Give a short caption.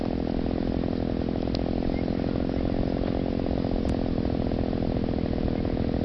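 Motorcycle engine running steadily as the bike approaches up the track.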